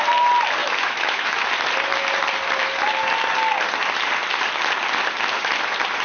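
Audience applauding loudly and steadily in a small room, with a couple of short cheering calls from the crowd, one at the start and another about three seconds in.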